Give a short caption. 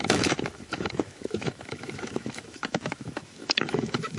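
Water sloshing and gurgling around a speargun-mounted camera as the diver swims just under the surface, in irregular surges.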